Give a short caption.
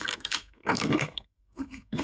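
Clear plastic packaging, a thin blister tray and plastic bags, crinkling and crackling in quick, irregular crackles as it is handled and pulled apart.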